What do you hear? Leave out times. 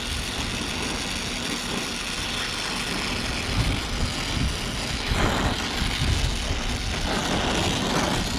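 Brazing torch flame hissing steadily as it heats and brazes copper joints on a rooftop unit's coil to seal a refrigerant leak, over a steady low rumble.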